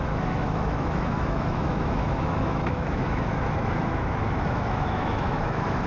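Motorcycle riding at highway speed: a steady engine drone mixed with wind rushing over the microphone.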